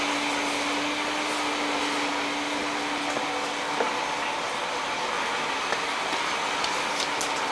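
A steady rushing noise with a low hum that fades out about three and a half seconds in, with a few faint clicks.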